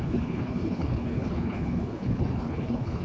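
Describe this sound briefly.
Steady low rumble of an N700S Shinkansen cabin with a constant hum running through it, the running noise of the train as heard from inside the car.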